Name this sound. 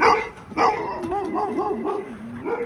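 dog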